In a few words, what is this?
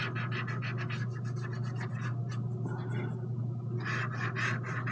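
cotton swab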